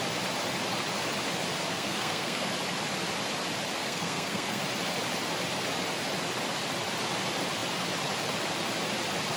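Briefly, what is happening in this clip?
Ariake Falls, a waterfall, pouring: a steady, even rush of falling water that does not change.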